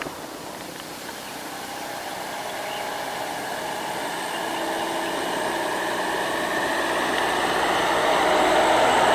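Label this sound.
bus engine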